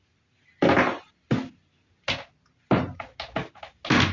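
A series of about nine short knocks and clacks, irregularly spaced and loudest near the end, from multimeter test probes and their leads being handled and fitted on the bench.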